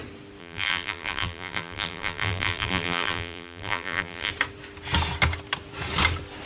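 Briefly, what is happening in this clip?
Irregular small clicks and clacks of the plastic and metal nail magazine of a Makita DBN600 cordless nailer being handled as a strip of nails is loaded, with a few sharper clacks among them. A faint steady hum sits underneath.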